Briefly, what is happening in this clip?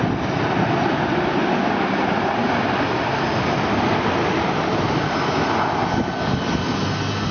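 Four-engine Airbus A340 jet airliner rolling along the runway, its jet engines running with a steady loud roar and a high whine over it.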